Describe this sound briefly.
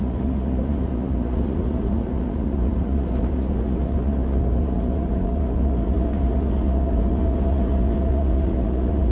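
Class 642 Desiro diesel railcar heard from its driver's cab while running along the line: a steady drone of engine and wheels on rails with a faint hum.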